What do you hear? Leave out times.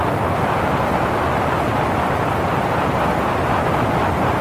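Steady rushing noise of travel at speed, wind and road rumble with no distinct events.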